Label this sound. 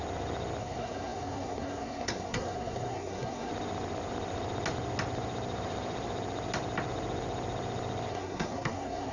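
clicking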